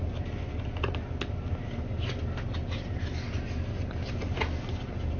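Glossy pages of a photo book being handled and turned: soft paper rubbing with a few faint clicks, over a low steady hum.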